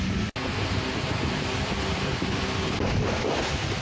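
Steady low background hum and hiss, cut off for an instant about half a second in. About three seconds in, louder rough handling noise on the microphone begins.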